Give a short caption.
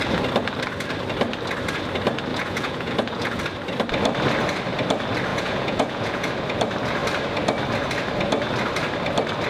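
Print-finishing machine running as it feeds stacks of folded magazine sheets, a dense, fast rattle of clicks and paper over a steady mechanical hum with a faint high whine.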